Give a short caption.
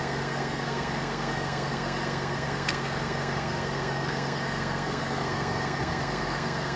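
A steady mechanical hum, like a motor or engine running without change, with a couple of faint clicks.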